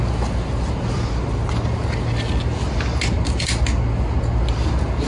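Seatbelt webbing of a child restraint being threaded around a gurney frame and cinched, with a few sharp clicks of the strap hardware about three and a half seconds in, over a steady low hum.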